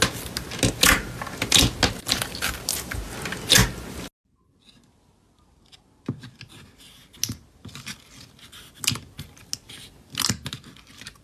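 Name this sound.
slime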